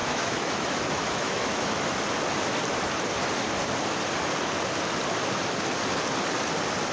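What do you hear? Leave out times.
Shallow, rocky mountain stream rushing over boulders and cobbles, a steady, unbroken rush of water.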